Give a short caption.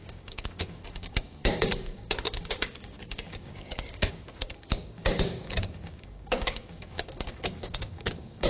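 Click-type torque wrench ratcheting on wheel lug nuts, a run of quick metallic clicks.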